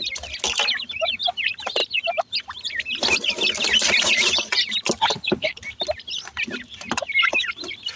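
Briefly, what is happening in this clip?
A brood of francolin chicks with their mother, calling in flurries of short high cheeps while scratching and pecking in loose dry soil.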